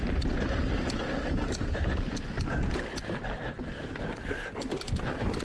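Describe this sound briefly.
Electric mountain bike riding fast down a dirt forest trail: a steady rush of tyre and wind noise.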